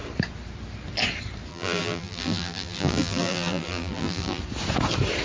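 A cat wrestling and biting a catnip toy on a hard floor: scattered short knocks and thumps, with a brief scuffling rustle about three seconds in and the sharpest knock about four and a half seconds in.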